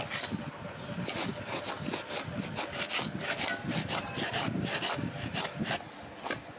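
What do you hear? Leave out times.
Large kitchen knife chopping garlic cloves on a wooden cutting board.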